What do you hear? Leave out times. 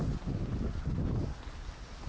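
Wind buffeting the camera's microphone: an irregular low rumble that swells and dips in gusts.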